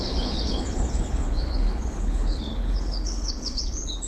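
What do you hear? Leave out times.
Small songbirds singing in a winter wood: short high phrases and fast trills repeating over and over, over a low steady rumble.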